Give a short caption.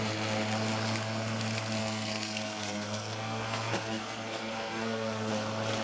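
Homemade remote-control robotic lawn mower running with its electric mower motor humming steadily.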